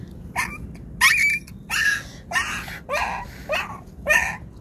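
Ten-day-old puppy crying out in pain, a string of about eight sharp, high yelps roughly two a second, each rising quickly in pitch, as maggots are picked out of a wound on its leg with tweezers.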